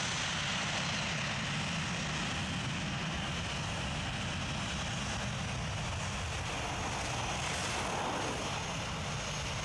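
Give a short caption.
Boeing 757 airliner's twin jet engines at take-off power during its take-off roll on a wet runway: a loud, steady rush of jet noise over a deep rumble.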